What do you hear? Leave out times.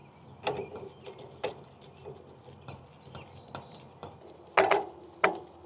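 Sharp metal clicks and clinks of a 10 mm T-bar and valve caps handled against a brass pressure washer pump manifold.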